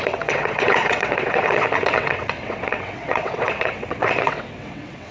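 Hard plastic toy parts clattering, a quick irregular run of clicks and taps that stops about a second before the end.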